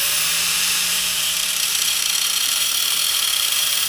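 A high-speed handheld power tool cutting away part of an aluminium engine-mounting bracket. It spins up with a rising whine at the start, then runs steadily with a hissing grind.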